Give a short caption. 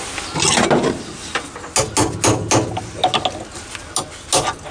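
Scattered metal clicks, knocks and rattles of tips being swapped in an MT2 live centre: the pointed end pulled out and a different end handled.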